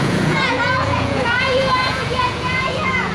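Several children's high voices chattering and calling over one another, with a low hum of passing motorbike traffic underneath.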